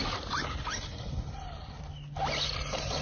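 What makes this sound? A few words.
RC truck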